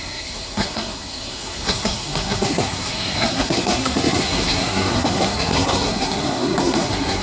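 An electric local train running past, its wheels clattering over the rail joints in a quick run of clicks over a steady rumble. It grows louder about half a second in as the cars draw level.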